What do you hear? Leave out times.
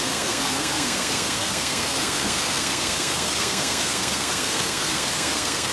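Steady rush of running water, with faint voices murmuring underneath.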